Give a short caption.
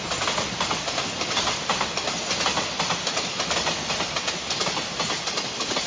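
A long JR freight train of container flatcars rolling past at speed: a steady rumble and hiss with continuous wheel clatter.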